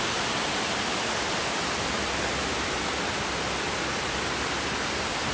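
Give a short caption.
Steady, even rush of falling water from the Amicalola Falls waterfall, with no change in level.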